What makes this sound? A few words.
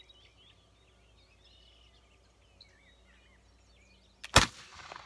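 flintlock pistol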